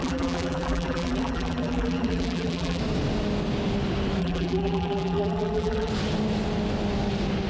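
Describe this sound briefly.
Kawasaki Ninja ZX-9R's inline-four engine running at a steady cruise, its pitch sinking slowly as the bike rolls along, over a haze of wind noise.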